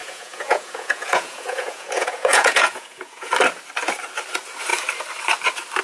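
Thin paperboard box being opened by hand, its flaps pulled free and folded back with crisp crackles and snaps. The sharpest snaps come about a second in, again around two and a half seconds, and once more past three and a half seconds, with lighter rustling between.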